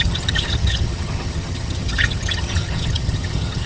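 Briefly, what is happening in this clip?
Shallow water splashing and sloshing in short, irregular bursts as a chain pickerel is swished through it on a lip grip to rinse it off, over a steady low rumble.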